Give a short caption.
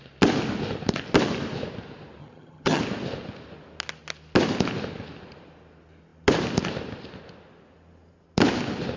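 Minas Fireworks Posseidon multi-shot fireworks cake firing.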